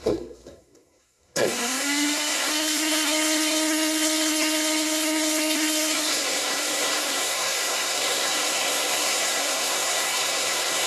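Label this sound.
blender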